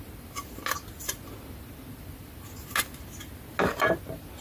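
Light clicks of a milled PCB being handled, then two louder taps close together near the end as the board is set down on the CNC machine's wooden spoil board.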